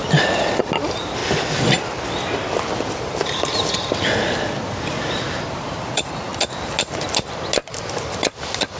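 Axe chopping a wooden spoon blank held upright on a chopping block, trimming off its sides and corners. A few light knocks come early, then about seven sharp strikes in the second half, roughly two a second.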